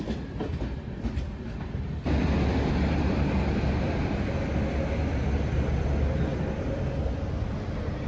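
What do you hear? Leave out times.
Passenger coaches rolling past, their wheels clicking over rail joints in a regular beat.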